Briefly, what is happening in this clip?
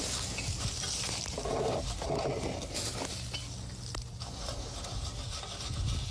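Gloved hands scraping and crumbling loose soil and dry corn-stalk litter over a buried foothold trap, blending in a dirt-hole set: continuous rustling and scraping with scattered small clicks.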